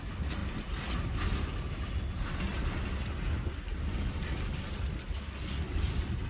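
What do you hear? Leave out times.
CSX freight train's boxcars rolling along the track with a steady low rumble and wheel clatter. The sound slowly fades as the train moves away.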